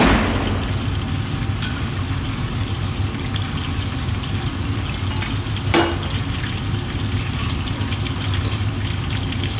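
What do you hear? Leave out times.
Oil bubbling and sizzling steadily in large woks of deep-frying food over a steady low rumble, with a few sharp knocks spread through.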